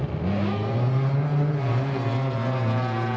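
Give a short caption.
Turbocharged XF1100 drag motorcycle launching and making a full-throttle pass down the drag strip.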